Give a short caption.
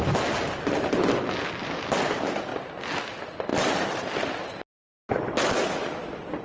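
Fireworks going off in a dense barrage: aerial shells bursting with rapid, overlapping bangs and crackles.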